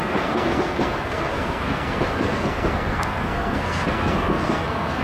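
Freight train rolling past, the cars' wheels clattering on the rails. The low drone of a mid-train Union Pacific EMD SD70ACe distributed-power diesel locomotive grows stronger near the end.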